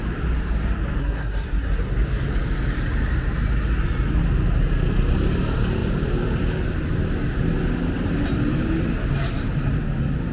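Steady city street traffic noise, with cars running past, swelling a little midway.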